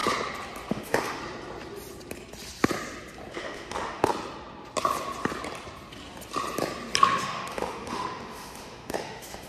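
Pickleball rally: paddles striking the hollow plastic ball in sharp pops about once a second, each ringing briefly and echoing in a large indoor hall. The loudest hit comes about two thirds of the way through.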